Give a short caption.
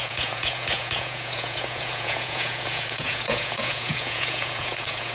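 Beaten eggs sizzling as they fry over onions in a hot nonstick frying pan, with a spatula scraping and clicking against the pan as they are stirred.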